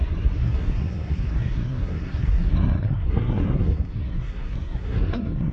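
Wind buffeting the microphone during a fast downhill run on snow, with a steady hiss and the occasional scrape of edges carving over packed snow.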